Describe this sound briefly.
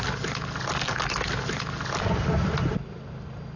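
Rapid crackling and crunching of plastic jelly cups being crushed under a car tyre, over a low engine hum.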